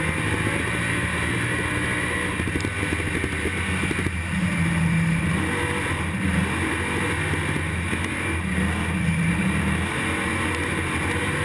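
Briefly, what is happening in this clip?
IMCA stock car's V8 engine heard from inside the cockpit at racing speed, rising and falling in pitch as the throttle goes on and off through the corners.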